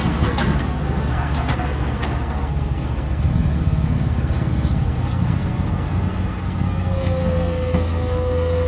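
Diesel engines of a Swaraj 735 FE farm tractor and a tracked excavator running steadily, with a low, even drone. A thin steady whine joins about six and a half seconds in.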